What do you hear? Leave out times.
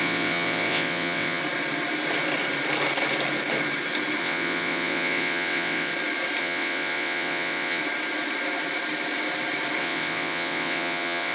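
Crank grinding machine running, its wheel grinding the worn bush journal of a submersible motor rotor shaft down to size under flowing coolant. It makes a steady mechanical hum with many steady tones and a hiss.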